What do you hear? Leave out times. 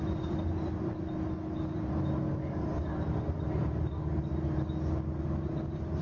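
Interior sound of a Nova Bus LFS under way: its Cummins ISL9 inline-six diesel running steadily with road rumble.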